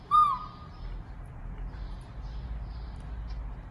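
A baby macaque gives one short, clear coo about a third of a second in, holding its pitch briefly and then dropping at the end.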